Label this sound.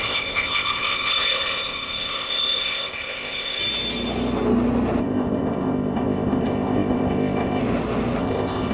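bandsaw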